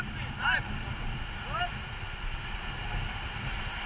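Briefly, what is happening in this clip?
Whitewater rapids rushing and splashing against an inflatable raft, with wind buffeting the microphone.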